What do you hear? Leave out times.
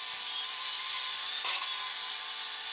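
Chainsaw idling.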